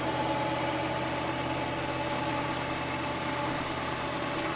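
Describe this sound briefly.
John Deere 1025R compact tractor's three-cylinder diesel running steadily under load, driving a PTO-powered Nova Tractor BCRL135 offset flail mower through tall grass.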